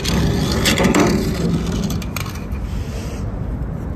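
Small toy cars clinking and clattering against hard surfaces, with a cluster of sharp clicks about a second in and a few lighter clicks after.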